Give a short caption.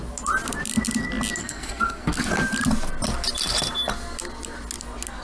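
A shrink-wrapped cardboard box being handled and turned over on a desk: scattered light clicks, taps and plastic crinkles.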